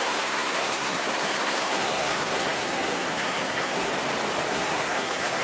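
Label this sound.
floodwater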